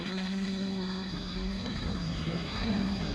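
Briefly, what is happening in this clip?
X550 quadcopter's electric motors and propellers humming steadily with a high whine above, the pitch shifting a little with throttle.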